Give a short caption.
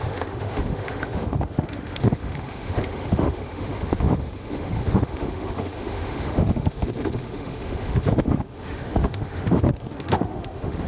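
Wind buffeting a bike-mounted action camera's microphone as a mountain bike is ridden over dirt and gravel trail, with frequent knocks and rattles from the bike jolting over the rough ground.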